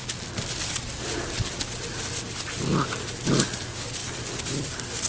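Great Bernese puppies, a Great Pyrenees and Bernese Mountain Dog cross, making short low vocal sounds close to the microphone. Two come about halfway through and a fainter one near the end. Light clicking and rustling runs under them.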